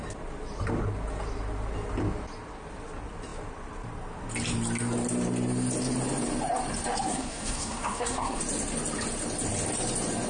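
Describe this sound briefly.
Kitchen tap running into a steel sink while green bell peppers are rinsed by hand in a glass bowl of water, with splashing.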